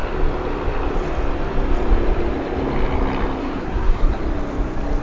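A small light aircraft passing overhead, its engine a steady drone, with wind rumbling on the microphone.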